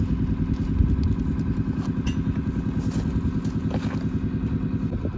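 An engine idling steadily with a fast, even pulse, with a few light clicks over it.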